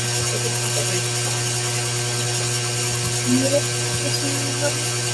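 Steady low electrical mains hum, with faint voices in the background about three and a half seconds in.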